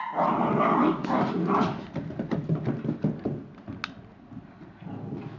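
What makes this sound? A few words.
dog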